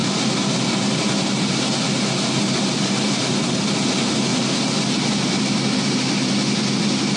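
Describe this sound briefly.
New Holland TR98 combine's diesel engine and threshing machinery running steadily under load while its unloading auger empties soybeans into a truck.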